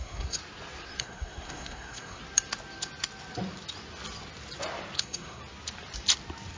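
Close-up eating sounds: chewing and lip smacks with scattered light clicks of chopsticks against a bowl.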